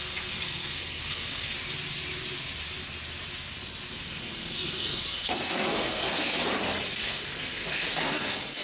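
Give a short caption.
Pasta and sauce sizzling in a hot frying pan on a gas burner.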